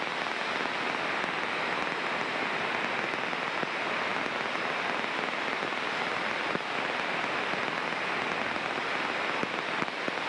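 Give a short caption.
Steady, even hiss of radio static in the aviation headset audio, with no engine tones showing through.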